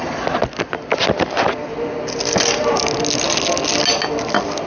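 Plastic packaging tray of a model airliner crinkling and clicking as the wing and engine parts are handled. A quick run of sharp clicks comes in the first two seconds, then lighter scattered rustling.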